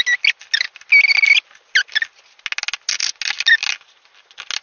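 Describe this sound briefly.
High-pitched, squeaky chatter of a voice in quick, broken bursts, like play voices given to toy figures.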